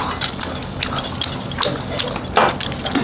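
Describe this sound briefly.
Eating by hand: chicken being torn and chewed, with irregular sharp clinks of metal rings and bracelets against steel plates.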